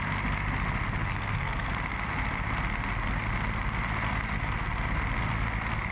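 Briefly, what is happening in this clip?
Briggs & Stratton Animal single-cylinder four-stroke kart engine running hard at racing speed, a steady unbroken engine note heard onboard.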